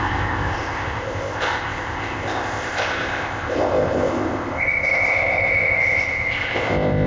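Hockey rink noise with voices, and a single long whistle blast of about two seconds starting around four and a half seconds in.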